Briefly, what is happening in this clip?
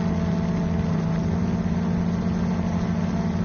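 Hubsan H109S quadcopter's motors and propellers running steadily in flight, picked up by its own onboard camera: a loud, constant hum with a high hiss above it.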